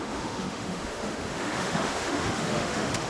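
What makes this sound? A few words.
sea waves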